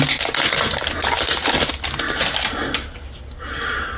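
Magic: The Gathering collector booster pack wrapper being torn open and crinkled by hand: a rapid run of crackles for about two seconds, then a few soft rustles as the cards come out.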